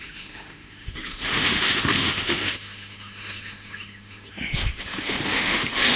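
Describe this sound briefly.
Polystyrene packing peanuts rustling as a hand rummages through them, in bursts with short pauses.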